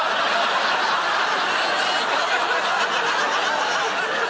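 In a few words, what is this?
audience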